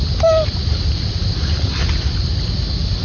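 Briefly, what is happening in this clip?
Outdoor forest ambience with a steady high hum and a low background rumble, broken by scattered soft clicks and rustles as a young macaque handles and eats a piece of mango in dry leaf litter.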